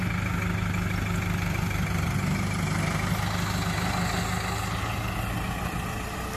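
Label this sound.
tractor engine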